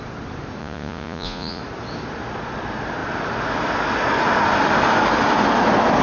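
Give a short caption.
Road traffic noise from the street.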